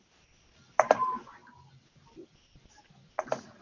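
A few faint computer clicks over quiet room tone: one about a second in and a quick cluster near the end.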